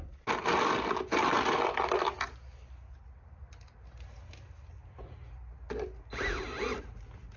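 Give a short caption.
Cordless drill driving screws into a 6x6 pressure-treated timber sill.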